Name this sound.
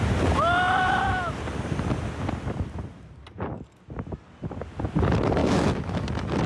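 wind noise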